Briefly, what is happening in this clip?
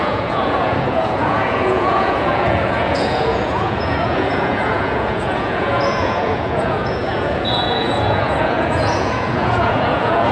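Indoor volleyball play in a reverberant school gym: the ball being struck again and again, brief sneaker squeaks on the court, and players calling and spectators shouting.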